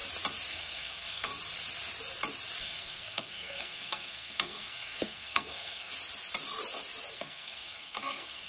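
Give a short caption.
Chopped cabbage, peas and onion sizzling in hot oil in a metal kadhai, with a steady hiss.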